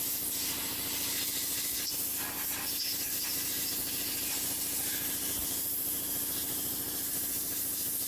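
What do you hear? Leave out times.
A steady hum with hiss throughout, with scattered light metallic clicks and scrapes from a screwdriver working inside a cast-metal shift motor housing.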